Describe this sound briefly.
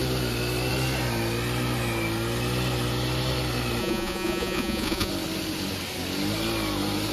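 Scooter engine held at high revs while its rear wheel spins in water and mud in a burnout, spraying it behind.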